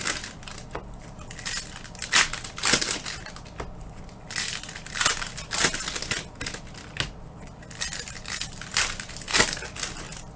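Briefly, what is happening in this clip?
Foil wrappers of trading card packs being torn open and crinkled by hand, one after another, in a steady string of short ripping and crackling sounds.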